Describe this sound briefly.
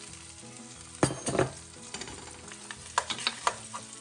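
Pressure-cooked beef back ribs being added to a pot of sautéing onion, garlic and tomato and stirred with a spatula: oil sizzling steadily under repeated knocks and scrapes.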